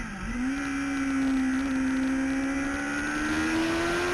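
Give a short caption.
Sport motorcycle engine heard from the bike itself on a race track.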